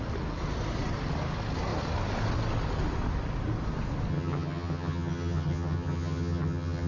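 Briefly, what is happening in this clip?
Steady city street traffic noise, heaviest in the low end.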